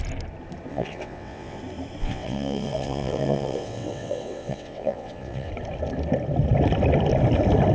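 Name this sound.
water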